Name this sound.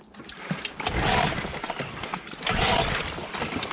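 outboard motor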